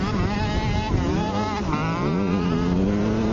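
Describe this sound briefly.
Small pee-wee dirt bike engine revving.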